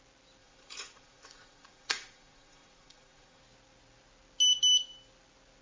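Soft clicks and one sharp snap as AA batteries are loaded into a Yongnuo YN-565EX speedlite, then, a couple of seconds later, two short high beeps in quick succession as the flash powers on. The double beep is the one this faulty unit gives before it hangs, with no zoom motor movement and unresponsive buttons.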